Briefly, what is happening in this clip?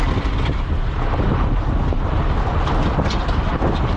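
Wind buffeting the microphone held out of a moving car's window, over the low rumble of the car driving on a gravel dirt road. The noise is loud and steady.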